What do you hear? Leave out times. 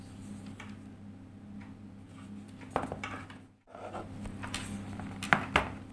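Cardboard gift box being handled: soft rustling and scraping as the sleeve is slid off and the inner box's lid is lifted.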